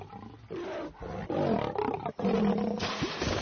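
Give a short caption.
Male lion roaring at a crocodile in a series of loud bursts with short gaps between them.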